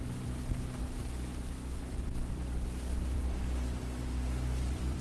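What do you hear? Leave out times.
Jon boat's outboard motor running steadily under way, with water rushing past the hull and wind on the microphone.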